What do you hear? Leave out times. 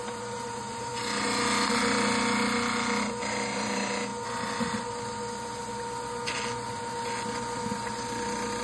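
Dental lab wet model trimmer running.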